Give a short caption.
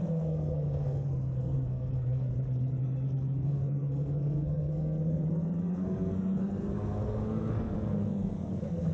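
Oval-racing stock car's engine heard on board, running hard lap after lap: the revs climb on the straights and drop back through the bends.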